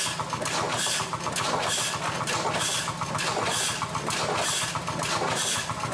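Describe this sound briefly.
Large National horizontal single-cylinder stationary gas engine running on wood-derived producer gas.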